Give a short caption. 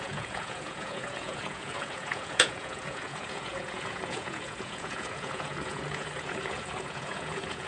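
Squid adobo simmering in a steel pot: steady soft bubbling of the vinegar-soy sauce.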